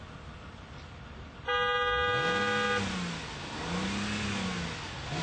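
A Mercedes convertible's car horn gives one long blast about one and a half seconds in. The engine is then revved up and down three times, and short, quick horn toots begin right at the end.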